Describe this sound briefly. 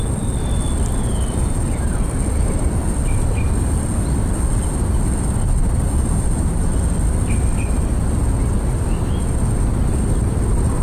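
Small birds chirping now and then, with a steady high-pitched insect drone, over a low rumble of wind on the microphone.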